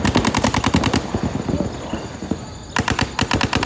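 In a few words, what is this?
paintball gun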